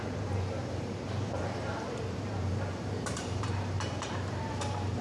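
A few light clinks and taps of glassware and bar utensils being handled on a worktable, with a quick run of four sharp ones a little past the middle, over a steady low hum.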